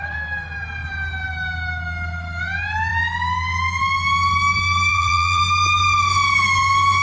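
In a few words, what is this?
siren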